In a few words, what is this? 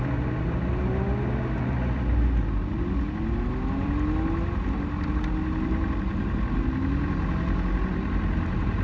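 motorcycle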